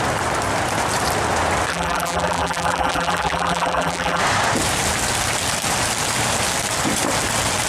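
Steady rain falling, with scattered short sharp ticks of drops.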